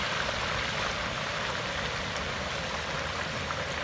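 Hot oil in a turkey fryer pot sizzling and bubbling hard as a whole turkey is lowered slowly into it. The sizzle is a steady, even hiss with a low rumble underneath.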